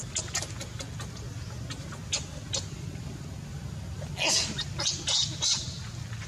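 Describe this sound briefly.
A baby macaque giving short, high squeaks: a few single ones.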